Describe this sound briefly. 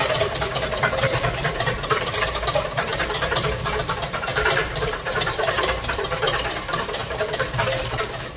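Wire whisk beaten vigorously against a stainless steel bowl, its wires clicking and scraping on the metal in a rapid, steady rhythm. It is whisking egg yolk and vinegar as oil is dripped in.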